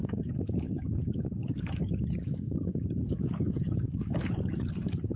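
Water trickling and splashing around a small fishing boat, over a loud, steady low rumble, with a couple of brief sharper splashes about one and a half and four and a half seconds in.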